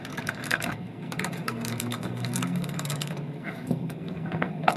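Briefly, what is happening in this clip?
Scattered faint clicks and ticks of a small JIS screwdriver turning out the screws of a Suzuki DR650's plastic airbox side cover, with the cover being handled, over a faint steady low hum.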